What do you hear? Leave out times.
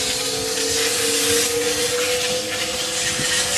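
Konan Railway 7000-series electric train running away along the track.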